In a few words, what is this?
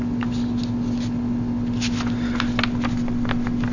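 stone seal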